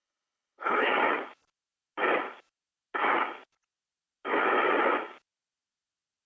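Four short bursts of hiss over the space-to-ground radio loop, each starting and cutting off abruptly as the channel is keyed open and closed, with no words in them. The bursts are about half a second to a second long, and the fourth is the longest.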